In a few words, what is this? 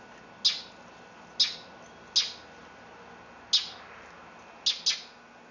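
mockingbird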